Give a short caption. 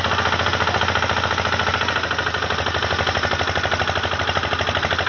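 Two-wheel walking tractor's single-cylinder diesel engine chugging steadily under load with a fast, even beat as it hauls a loaded trailer through water and up a muddy bank.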